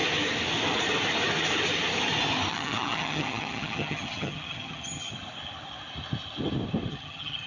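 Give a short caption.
A diesel-hauled container freight train runs through the station.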